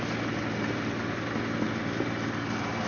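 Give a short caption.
UTB 1010 DT 4x4 tractor's diesel engine running steadily at low speed.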